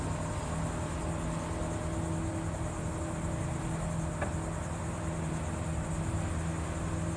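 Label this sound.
boat engine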